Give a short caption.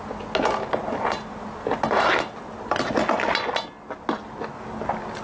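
Close-up eating sounds: wet chewing and lip smacks on squid and rice.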